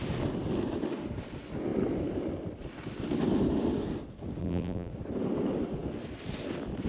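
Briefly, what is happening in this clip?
Snowboards sliding and carving over packed snow, with wind rushing over the microphone.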